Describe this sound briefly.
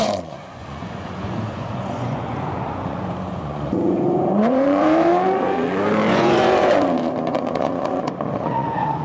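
Performance cars accelerating hard one after another, exhausts loud, engine pitch sweeping up through the gears again and again.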